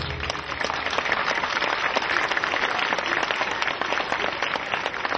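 Audience applauding steadily, a dense mass of many hands clapping.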